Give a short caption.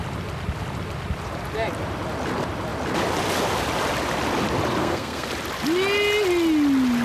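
Steady wash of shallow sea water lapping around the shore and a wading angler.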